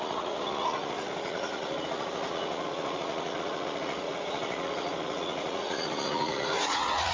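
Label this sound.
chainsaw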